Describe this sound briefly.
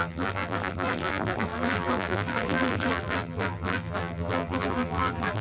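A flock of laying ducks quacking continuously, many short calls overlapping, over a steady low hum.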